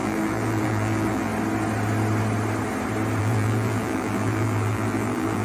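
OXBO green bean harvester running steadily, its engine and machinery giving a constant low hum with several steady higher tones over it.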